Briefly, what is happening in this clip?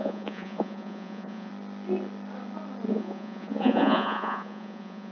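Steady electrical hum with a few faint clicks and several short louder noises.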